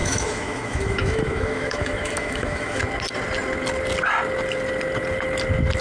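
Hand-eating sounds: fingers squishing and mixing soft rice with mashed potato and taro on steel plates, with scattered small clicks. A short mouth noise comes about four seconds in as a handful is eaten, over a faint steady background tone.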